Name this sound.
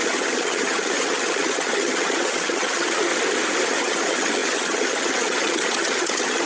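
rain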